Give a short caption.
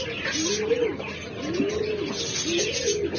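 A flock of zebra finches calling in an aviary.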